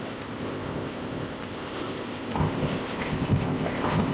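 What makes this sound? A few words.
sea waves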